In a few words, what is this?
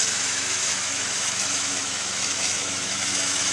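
lawn mower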